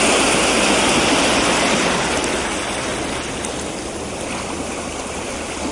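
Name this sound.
wind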